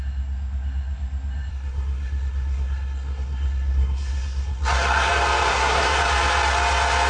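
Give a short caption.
Canadian National SD70M-2 diesel locomotive hauling a freight train toward the listener, its low engine rumble growing steadily louder as it nears.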